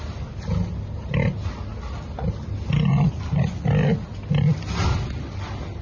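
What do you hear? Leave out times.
Domestic pigs grunting.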